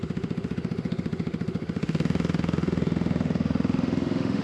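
Small gas engine of a kids' mini jeep running at idle with an even pulse, then revving up about two seconds in as the jeep pulls away.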